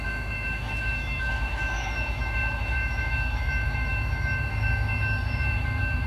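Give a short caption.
A train approaching, its rumble growing steadily louder.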